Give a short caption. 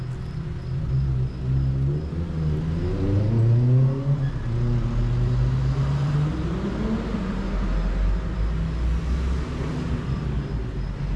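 A motor vehicle driving past.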